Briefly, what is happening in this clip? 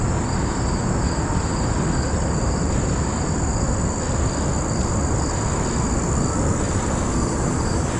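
Chorus of insects singing in the trees: a steady high trill with a chirp pulsing in an even rhythm, over a low steady rumble.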